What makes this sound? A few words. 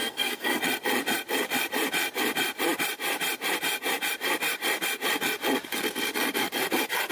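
hand saw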